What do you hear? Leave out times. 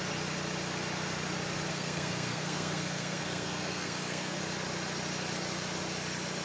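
Portable bandsaw mill with a Honda gas engine sawing through a tulip tree log: a steady high saw hiss over the engine running under load.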